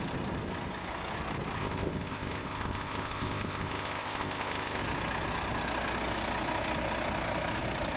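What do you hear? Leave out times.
Volvo FH12 480 tractor unit's 12-litre straight-six diesel idling steadily.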